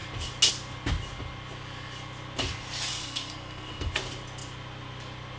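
A few sharp clicks and short rustles from handling a tool against a framed wall, the loudest click less than half a second in, over a steady low hum.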